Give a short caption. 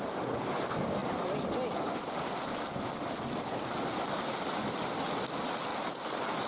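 Heavy rain pouring onto wet paving and puddled ground, a loud steady hiss.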